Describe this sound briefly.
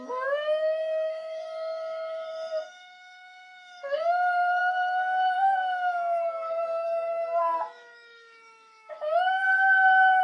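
Schnauzer howling along with a fire siren.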